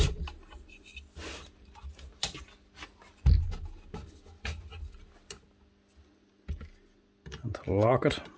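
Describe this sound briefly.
Metal parts of an old Hitachi TR8 plunge router being handled as its base and springs are fitted back on: scattered clicks and knocks.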